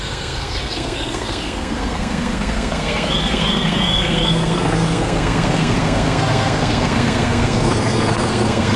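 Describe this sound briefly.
Birds chirping over quiet outdoor ambience.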